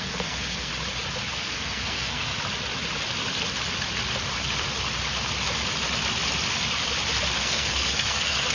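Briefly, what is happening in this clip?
Backyard koi pond's small rock waterfall splashing, a steady rush of falling water that grows steadily louder.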